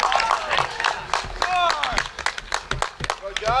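Scattered hand clapping from a small group of spectators, irregular claps throughout and thicker in the first two seconds, with a few voices calling out between them.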